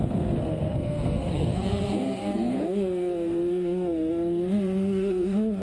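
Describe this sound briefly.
85cc two-stroke motocross bike engine heard from the rider's helmet, revving up and dropping back over and over as the bike accelerates, shifts and slows through the track's corners.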